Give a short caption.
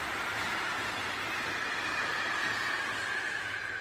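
Freight train wagons rolling past, their wheels clattering on the rails.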